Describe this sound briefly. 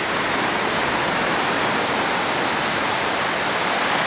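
Baltic Sea surf breaking and washing up a sandy beach.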